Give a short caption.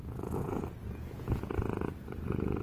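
A domestic cat purring quietly close up.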